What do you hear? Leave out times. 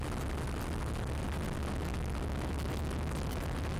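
Quadcopter drone's propellers and motors running steadily: a loud, unbroken hum with hiss, picked up close by the on-board camera's microphone.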